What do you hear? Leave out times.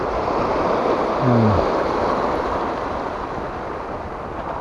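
Small waves breaking and washing over a rocky shore.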